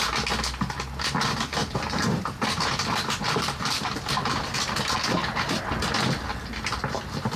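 A bag of gumballs being handled: irregular rustling and small clicks as gumballs stuck together are worked out of the bag.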